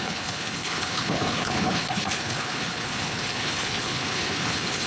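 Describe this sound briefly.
Steady wind noise on the microphone, with scattered wooden knocks and clunks as split firewood pieces are set down and stacked crosswise in a steel fire ring over a small fire.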